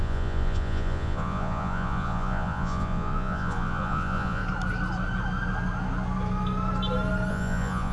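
An emergency vehicle siren wailing, starting about one and a half seconds in and rising slowly in pitch in repeated long sweeps, over a steady low hum.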